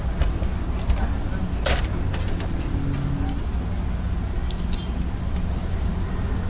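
Small clicks and taps of a screwdriver and loose parts on the metal frame of a disassembled Brother DCP-T710W inkjet printer, with one sharp click about one and a half seconds in, over a steady low hum.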